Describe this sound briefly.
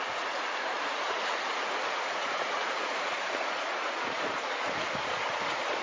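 A stream rushing steadily, with no break.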